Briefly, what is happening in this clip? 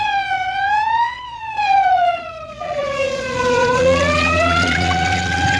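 Emergency vehicle siren wailing.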